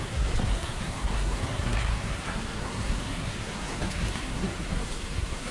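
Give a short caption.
Street ambience of steady rain falling on surfaces: an even hiss over a low rumble, with a few small scattered ticks.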